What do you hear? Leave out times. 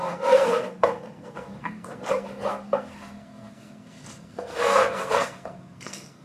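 A chisel scraping and prying peeling teak-veneer plywood off a wooden cabinet door, in a series of short, irregular scrapes.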